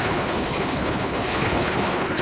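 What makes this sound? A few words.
traffic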